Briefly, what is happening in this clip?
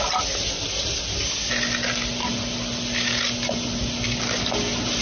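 Chunks of green onion dropped into a stainless-steel pot of broth: scattered small plops and splashes.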